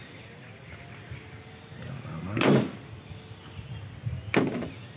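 Small chainsaw engine parts knocked and set down on a wooden stump: one sharp, loud knock about two and a half seconds in, then a lighter clatter of a few clicks near the end.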